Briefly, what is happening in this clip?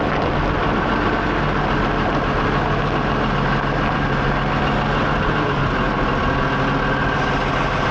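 Large Hyster forklift's engine running while it moves a bus on its forks, the engine note stepping up and down in pitch as it works. A scatter of clicks.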